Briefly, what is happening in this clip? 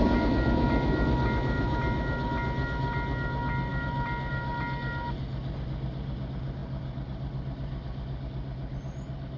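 Heritage diesel-hauled train running past and fading into the distance, engines and wheels gradually dying away.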